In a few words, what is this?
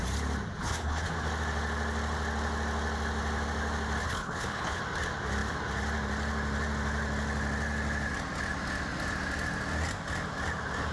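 diesel engine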